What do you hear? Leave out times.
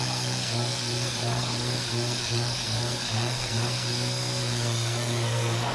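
Pickup truck doing a burnout: the engine is held at high, steady revs while the rear tyres spin.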